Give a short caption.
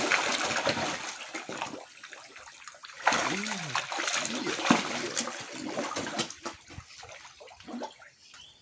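A mass of catfish thrashing and splashing in shallow water at the surface as they feed on crackers.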